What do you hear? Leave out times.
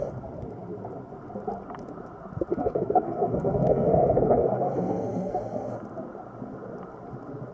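Scuba diver breathing through a regulator underwater.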